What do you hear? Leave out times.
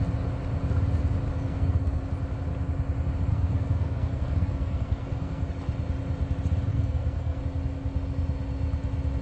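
Road traffic climbing a steep gravel hill: engines running with a steady drone and low rumble as cars, a van and motorcycles pass close by, with a truck climbing slowly behind them.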